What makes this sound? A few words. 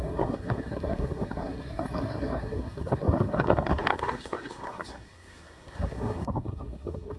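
wind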